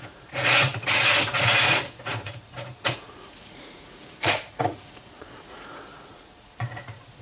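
Stainless steel camp stove parts being handled: a scraping rattle as the grill grid is shifted on the stove frame, a few clicks and a sharp metal knock about four seconds in, then a short scrape near the end as a cooking pot is set down on the grid.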